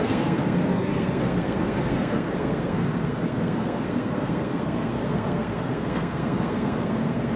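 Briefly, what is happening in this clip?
Inside the upper deck of a Sydney Waratah A set double-deck electric train under way: a steady low rumble of the running train.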